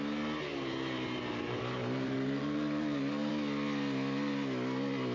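Single-cylinder four-stroke Kawasaki KLX140 dirt bike engine, big-bored to 170 cc, revving hard under load as it climbs a loose sandy hill. The revs hold fairly steady, with a brief dip about half a second in and some wavering near the end, as the bike struggles in a low gear. A higher gear would probably have carried it up.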